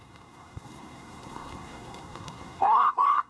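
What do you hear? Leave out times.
Wild turkey calling.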